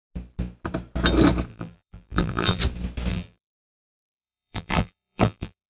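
Small metal screw being set into the locking ring of a Civil War era socket bayonet, with light metal clicks and scrapes of tweezers and parts. After a pause, a screwdriver blade scrapes in the screw slot in three short turns about four and a half seconds in.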